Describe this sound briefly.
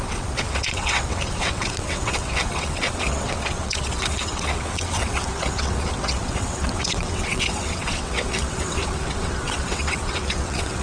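Close-up chewing and biting while eating stewed pork ribs with fresh vegetables.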